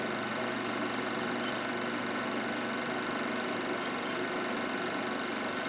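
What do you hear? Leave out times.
Film projector running steadily, a constant mechanical hum and whir at an even pitch.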